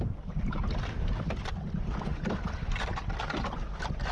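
Wind rumbling on the microphone, with irregular short knocks and clicks over it.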